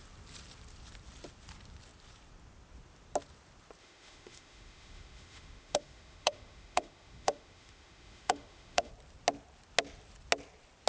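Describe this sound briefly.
Hatchet chopping and splitting a short length of green wood against a fallen log.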